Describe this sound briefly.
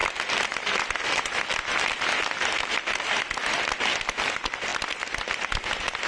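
A large seated audience applauding: dense, steady clapping of many hands that goes on without a break.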